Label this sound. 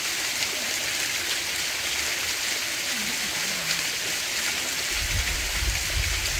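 river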